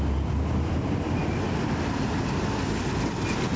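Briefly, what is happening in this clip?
Heavy diesel trucks running past on a road, a steady low engine drone over tyre and traffic noise.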